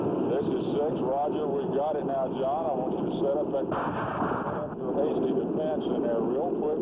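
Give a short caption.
Old field-recorded battle noise: a steady din of gunfire and rumble with many sharp cracks, under a muffled, wavering voice.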